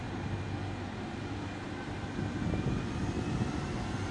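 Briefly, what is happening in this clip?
SNCF Régiolis TER multiple unit pulling out of the platform and passing close by. Its drive whine rises in pitch as it picks up speed over a growing wheel rumble.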